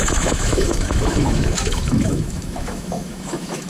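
Wind and water noise around a small aluminium fishing boat drifting on open water. The low rumble drops away about three seconds in, and a few sharp clicks come through, the clearest a little under two seconds in.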